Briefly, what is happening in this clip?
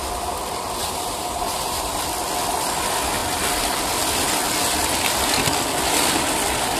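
HB-R1002 Bronco 1/10-scale RC crawler driving over dry fallen leaves: its electric motor and gears whine while the tyres crunch through the leaves.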